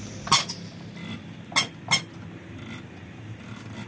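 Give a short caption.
Fiat tractor diesel injector nozzle on a hand-lever pop tester, spraying fuel in about five sharp bursts as the lever is pumped, the last with a short buzzing chatter, over a steady low hum.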